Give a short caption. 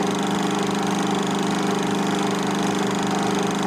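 A film projector running: a steady mechanical hum and whir, with hiss, that does not change.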